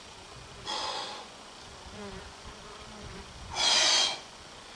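A rock climber's two sharp, forceful breaths out as he pulls through hard moves, a softer one about half a second in and a louder one about three and a half seconds in.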